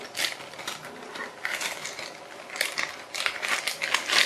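A clear plastic bag crinkling faintly as it is handled, in short irregular crackles that grow a little busier near the end.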